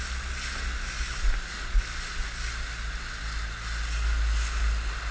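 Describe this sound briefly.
Outboard motor of an inflatable coach boat running steadily under wind buffeting on the microphone.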